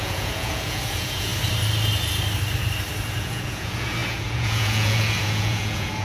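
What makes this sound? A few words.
rumble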